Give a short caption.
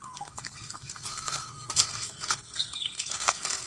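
Leaves and stems of a butterfly pea vine rustling and snapping in short, irregular crackles as the flowers are picked by hand, with faint bird calls in the background.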